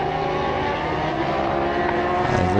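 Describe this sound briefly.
Superbike racing motorcycle engines held at high revs, a steady blend of several engine notes.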